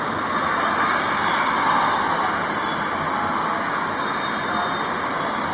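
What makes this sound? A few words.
traffic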